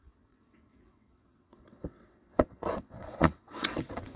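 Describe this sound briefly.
White plastic beehive tray being handled against the hive's base and the ground: a quiet start.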